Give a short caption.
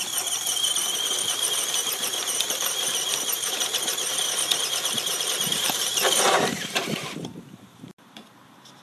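Axial SCX10 RC crawler's drivetrain, a Holmes Hobbies 35-turn brushed motor through hardened steel transmission gears, whining high-pitched under load as it climbs a dirt slope. It stops and starts several times.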